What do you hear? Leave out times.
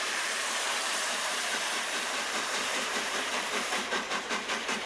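LNER Peppercorn A1 Pacific 60163 Tornado, a three-cylinder steam locomotive, passing under steam with its train: loud steam and rail noise.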